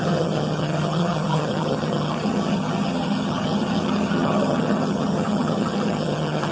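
Supermarket ambience: a steady hum of store machinery such as refrigerated cases and ventilation, with a low steady tone through most of it.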